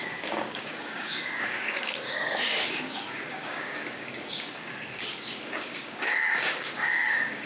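Close-up eating sounds of rice eaten by hand from a steel plate: chewing, lip smacks and fingers mixing rice against the plate. Two loud bird calls come near the end, less than a second apart.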